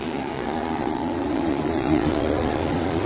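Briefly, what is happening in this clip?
Grand Prix racing motorcycles running down the pit lane one after another. Each engine rises and falls in pitch as the bike passes, over a steady mix of engine sound.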